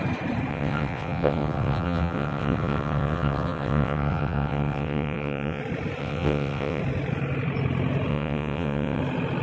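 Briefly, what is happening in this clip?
Diesel farm tractor engine running steadily under load while driving a trailed potato harvester.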